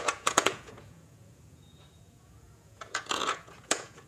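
AA batteries being pressed into the plastic battery compartment of a toy fishing pond, clicking and rattling against the spring contacts. There is a cluster of clicks in the first second, another about three seconds in, and a single sharp click just before four seconds.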